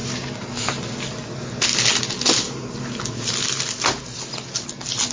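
Paper sketchbooks being handled: pages and covers rustling and crinkling, with scattered light taps as the books are shifted on a table.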